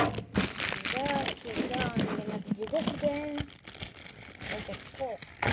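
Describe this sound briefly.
Packaging crinkling and crackling, with several sharp snaps, as a box is worked open by hand. A voice makes short wordless sounds over it.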